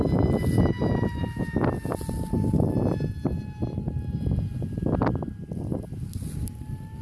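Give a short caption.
High-pitched whine of an electric RC plane's motor and propeller on a 4S battery flying overhead.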